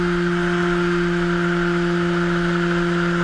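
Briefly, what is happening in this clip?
Electric motor and propeller of an RC Cessna 182 floatplane model droning steadily in flight, recorded on board.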